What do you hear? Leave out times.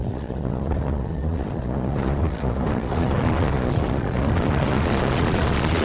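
Jet ski engine running steadily under way, with wind rushing over the microphone.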